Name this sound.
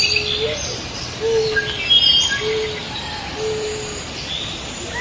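birds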